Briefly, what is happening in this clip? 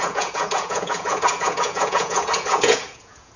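Hand saw cutting through a wooden fence in rapid, rhythmic back-and-forth strokes. Two long bouts of sawing.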